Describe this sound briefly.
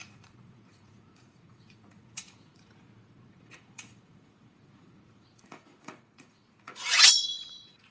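Hand-eating sounds of rice and fried tempeh: chewing with small clicks and taps over a faint low hum.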